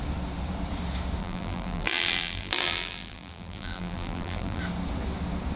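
Two sharp air rifle shots about two-thirds of a second apart, from the 10 m pneumatic match rifles, each ringing briefly in the hall, over a steady low hum.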